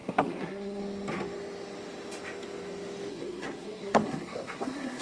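Bambu Lab P1S 3D printer's motors running with a steady hum as the printer starts a filament-load cycle. The hum holds for a few seconds, there is a click about three and a half seconds in, and a different, slightly higher hum starts near the end.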